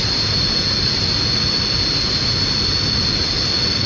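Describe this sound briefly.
Steady, high-pitched drone of a jungle insect chorus, with a low, even rushing noise underneath.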